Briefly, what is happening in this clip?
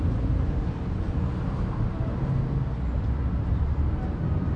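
Outdoor urban ambience: a steady low rumble throughout.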